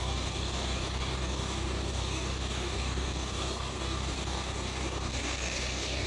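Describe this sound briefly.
Tractor diesel engine running steadily at a fast idle, driving a tubewell pump through a flat belt and pulley.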